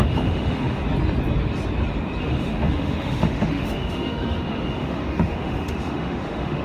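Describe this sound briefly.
R160B subway car running along the track, heard from inside the car.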